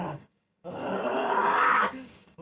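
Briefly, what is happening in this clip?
A person undergoing ruqyah growling and groaning in about five hoarse vocal bursts with short gaps between them.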